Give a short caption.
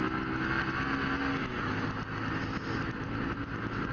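Honda CG 150 Fan's single-cylinder four-stroke engine pulling through the gears, its pitch rising in repeated climbs.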